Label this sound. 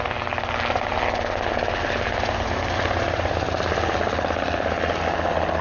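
helicopter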